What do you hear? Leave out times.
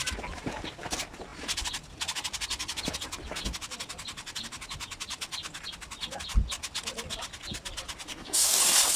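Steam cleaner's wand hissing steadily as light steam is sprayed over an electric scooter's deck.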